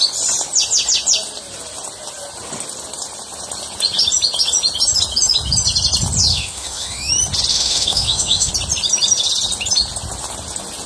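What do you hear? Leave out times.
European goldfinch singing.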